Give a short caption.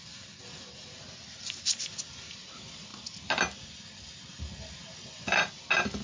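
Glass bottles and jars being picked up and set down on a ceramic plate: several separate clinks and knocks.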